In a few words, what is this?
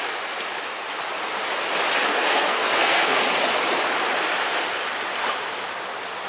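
ocean waves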